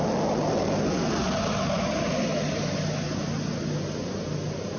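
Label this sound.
traffic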